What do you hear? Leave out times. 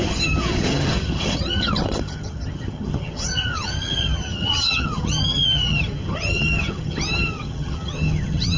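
Kittens mewing over and over.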